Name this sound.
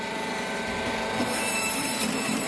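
fish cutting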